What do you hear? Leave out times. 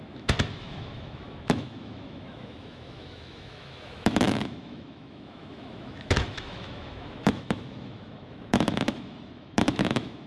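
Aerial firework shells bursting.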